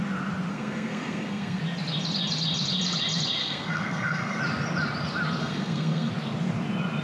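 Songbirds singing in spring woods: a high trill about two seconds in, then a quick series of about five short notes near the middle. A steady low hum runs underneath.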